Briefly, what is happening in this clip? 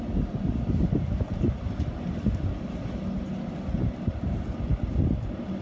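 A vehicle engine idling steadily, with uneven wind rumble on the microphone.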